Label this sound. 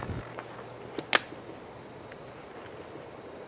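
punch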